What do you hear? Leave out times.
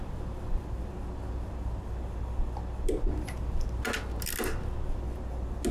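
Small torque wrench clicking as crankcase bolts are tightened: about nine separate sharp clicks, some in quick pairs.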